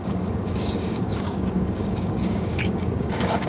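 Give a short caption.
A person eating at close range.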